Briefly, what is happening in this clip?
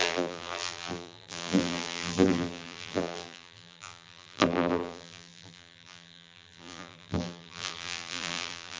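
Hard parts and packaging of a TV stand being handled: several sharp knocks and clunks.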